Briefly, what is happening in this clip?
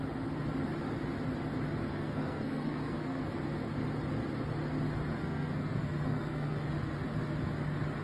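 A steady mechanical hum with a low drone, running evenly without change.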